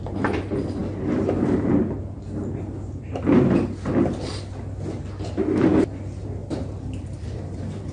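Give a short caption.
Wooden chess pieces knocking as they are set down and taken on the board, with presses of the chess clock, over a murmur of voices and a steady low hum.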